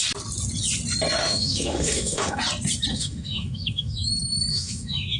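Chicks peeping repeatedly in short high chirps, mixed with a few brief rustles and knocks, the loudest right at the start.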